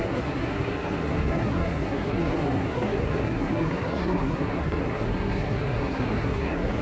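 Busy railway station ambience under a large roofed train shed: a steady low rumble with the general hubbub of passengers moving about.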